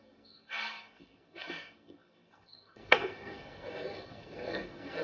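Two soft swishes of hands sweeping crumbly ground cookie across a plate, then a sharp metal click about three seconds in and continued metallic scraping and rattling as the meat grinder's front ring and holed cutting plate are handled.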